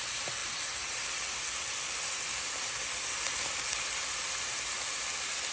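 Ground beef, chorizo sausage and chopped pepper and onion sizzling in a stainless steel skillet on the stove: a steady, even hiss.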